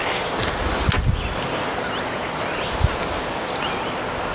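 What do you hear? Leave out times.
A cast on a breezy lake: wind buffets the microphone while fishing line whirs off the reel spool in a falling whine.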